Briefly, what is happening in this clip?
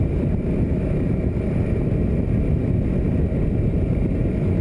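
Suzuki M800 V-twin motorcycle cruising steadily at road speed, its engine running under a loud, steady rush of wind over the mounted action camera.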